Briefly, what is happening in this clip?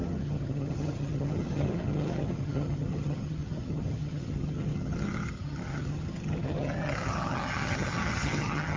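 Dual-sport dirt bike engine running at low speed, heavily buffeted by wind on the microphone.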